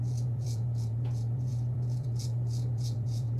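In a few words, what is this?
straight razor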